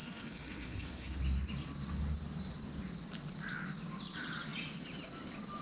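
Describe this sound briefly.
Crickets chirping: a continuous, fast-pulsing high trill that holds steady throughout, with scattered faint short chirps around it.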